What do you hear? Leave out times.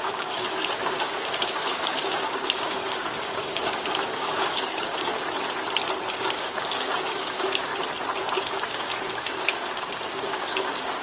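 Heavy summer rain falling steadily, a constant hiss with many close drops ticking through it.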